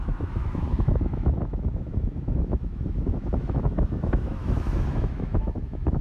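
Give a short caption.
Strong dust-storm wind buffeting the phone's microphone at a car's side window, a dense rumble with many short crackles throughout.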